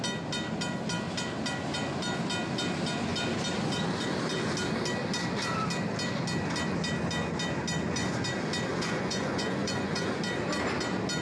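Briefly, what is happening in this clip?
Freight train of covered hopper cars rolling past close by: steady rumble of steel wheels on rail with clickety-clack from the wheels. A mechanical crossing bell rings steadily over it in quick, even strokes.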